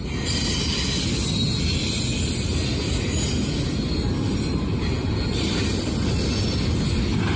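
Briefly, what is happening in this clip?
Freight train rolling past on the rails, a steady heavy rumble of steel wheels on track with some high wheel squeal.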